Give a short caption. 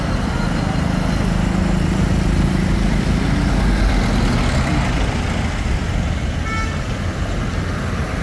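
Road traffic.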